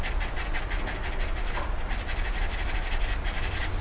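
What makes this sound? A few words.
pencil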